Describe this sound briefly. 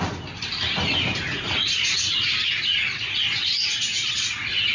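Aviary birds chirping and chattering in a dense, continuous chorus of high twitters.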